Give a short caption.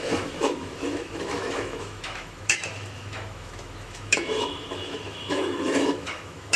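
Metal spoon stirring milk in a steel pot, with irregular clinks and scrapes against the pot's sides and bottom; a few strikes ring briefly.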